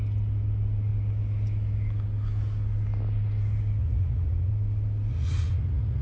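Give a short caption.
A steady, unchanging low engine hum over faint background noise.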